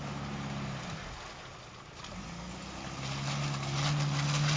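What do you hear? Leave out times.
Small four-wheel-drive SUV engine pulling uphill through deep mud.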